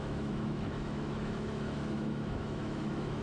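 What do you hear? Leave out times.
Single outboard motor on a small boat running steadily at cruising speed: an even, loud hum, with rushing water and wind over it.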